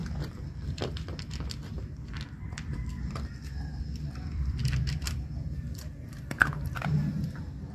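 A dog crunching and chewing dry kibble mixed with fish from a plastic bowl: irregular crunches and clicks, with one sharper click about two-thirds of the way in.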